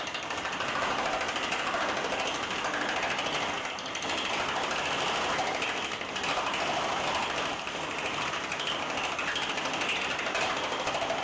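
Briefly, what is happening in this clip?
Self-made power hammer running with rapid, continuous blows of its dies on a sheet of 20-gauge steel: a loud, fast metallic rattle that goes on steadily while the panel is shaped.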